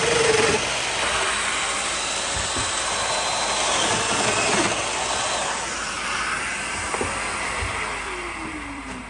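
Festool Domino DF 500 Q joiner running as it cuts mortises into the ends of small wood pieces. Near the end the motor is switched off and winds down with a falling whine.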